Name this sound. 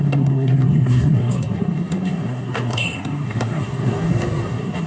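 vehicle engine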